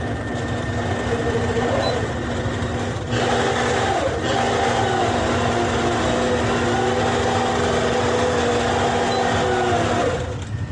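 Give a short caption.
APQS Millie longarm quilting machine running and stitching across a canvas leader.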